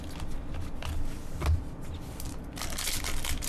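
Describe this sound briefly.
Foil wrapper of a trading-card pack tearing open and crinkling in irregular bursts, with stiff cards rubbing and sliding against each other as they are handled.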